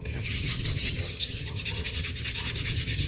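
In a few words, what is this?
sandpaper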